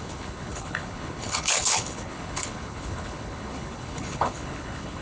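Paper doily rustling as it is handled and torn, with two short crisp rustles about one and a half seconds in and a couple of fainter ones later.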